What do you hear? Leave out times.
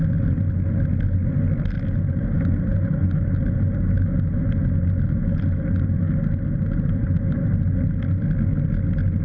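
Steady wind rush and low road rumble on a bicycle-mounted camera's microphone while riding a cross bike on asphalt, with faint scattered ticks.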